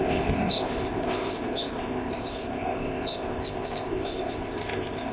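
Shopping cart rolling along a store aisle: a steady background hum with scattered faint high clicks from the cart.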